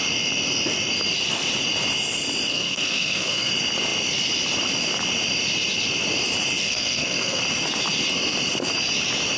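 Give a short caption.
Night insect chorus: crickets trilling steadily at several pitches.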